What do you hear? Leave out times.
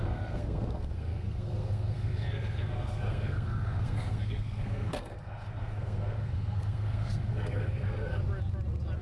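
Chevrolet Camaro autocross car's engine idling with a steady low hum that swells and shifts a few times.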